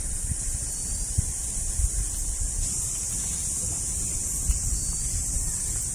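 Steady high-pitched drone of insects.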